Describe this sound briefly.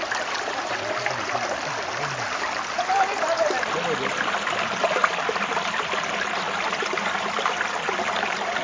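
Shallow creek running over flat rock ledges: a steady babble of water.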